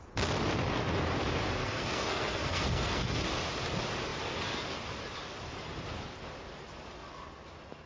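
Demolition charges in the legs of a concrete precipitator tower, wrapped in water bags to contain the blast, detonate with one sharp bang. The rumble and crash of the tower collapsing follows, with a further crash about two and a half seconds in, fading away over several seconds.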